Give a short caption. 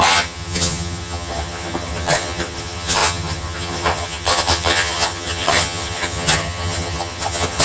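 Wrapping on a trading-card box being torn and crinkled in quiet, irregular crackles and short tears, ending with a foil card pack being torn open.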